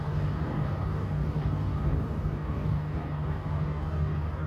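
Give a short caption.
A pusher tug's engine running steadily with a low drone as it pushes a pair of cargo barges.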